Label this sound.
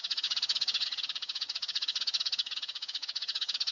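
sparrow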